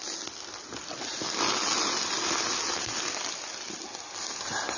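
Lula kebabs sizzling and crackling on a grill over hot charcoal, a steady hiss that swells in the middle, with a sharp pop about three seconds in and another near the end.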